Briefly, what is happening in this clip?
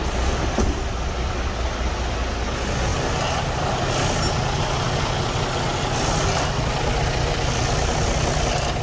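Detroit DD15 inline-six diesel idling steadily, heard up close at the engine.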